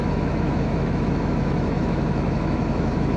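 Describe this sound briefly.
Detroit Diesel Series 50 inline-four diesel of a New Flyer D40LF transit bus, heard from the rear seats, running with a steady drone.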